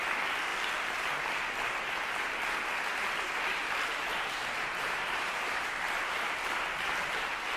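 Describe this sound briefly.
Concert audience applauding steadily as the performers bow, with a few brief voices calling out among the clapping.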